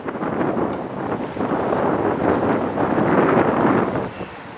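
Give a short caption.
Outdoor wind buffeting the microphone in gusts that swell and fade over street noise.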